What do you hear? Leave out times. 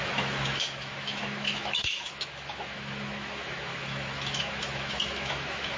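Light clicks and knocks of plastic pipe fittings and a metal wrench being handled while a float ball valve is put together, in two short clusters, over a steady background hum.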